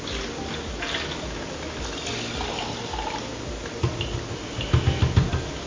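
Leftover methanol dribbling and dripping out of the neck of an upturned large plastic water-cooler bottle into a small plastic beaker, faint and uneven, with a few dull thumps about four to five seconds in.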